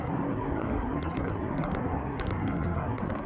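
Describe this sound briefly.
Boeing 767's twin jet engines during the landing roll on a wet runway.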